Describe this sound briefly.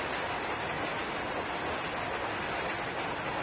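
Freight train's covered wagons rolling past on steel rails: a steady, even wheel-and-rail noise with no breaks.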